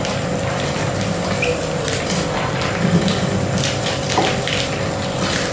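Rats scurrying about: scattered light clicks, scratches and patters of claws on wood and concrete, over a faint steady hum.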